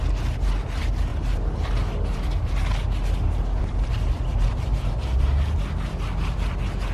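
A stain-soaked rag rubbing over the woven strands of a wicker basket planter: a steady run of short, scratchy strokes as the wood stain is worked in.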